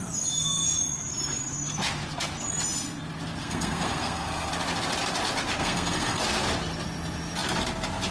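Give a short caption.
Automated side-loading garbage truck emptying a curbside cart.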